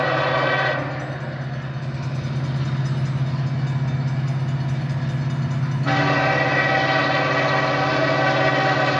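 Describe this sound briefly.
Diesel locomotive air horn sounding the grade-crossing signal: two long blasts, one short.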